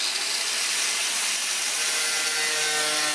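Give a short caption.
Electric angle grinder grinding rust off the steel wheel arch of a camper van body, a steady loud whine with grinding noise.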